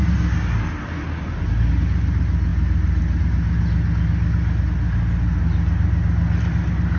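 Pickup truck engine running steadily at low speed, heard from inside the cab as the truck rolls along. The engine note drops briefly about a second in, then picks up and holds steady.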